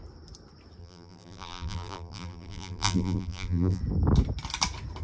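Sharp metallic clicks and clacks of an AR-15 rifle being handled and readied to fire, a few crisp ones in the second half.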